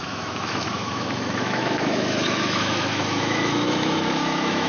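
A motor vehicle's engine running steadily, growing louder partway through.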